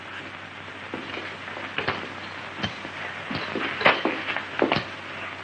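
A few light footsteps and small knocks on a wooden floor, irregularly spaced, over the steady hiss of an old film soundtrack.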